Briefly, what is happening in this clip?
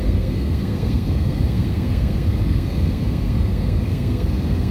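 Steady low rumble inside the passenger cabin of an Airbus A320-family airliner, from its jet engines and the airflow, as it descends on approach to land.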